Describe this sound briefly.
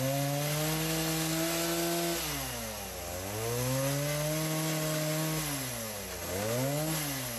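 A power tool's motor speeding up and slowing down over and over, with a rough cutting noise and a steady high whine.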